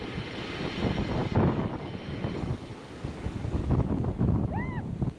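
Wind buffeting the microphone while riding a motorcycle, a gusting rush with vehicle noise underneath. A short rising-and-falling chirp comes near the end.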